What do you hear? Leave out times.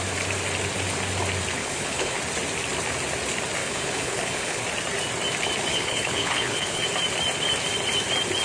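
Steady, soft rain pattering outside a window.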